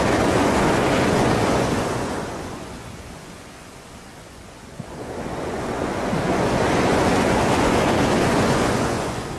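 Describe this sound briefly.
Sea waves breaking on a beach.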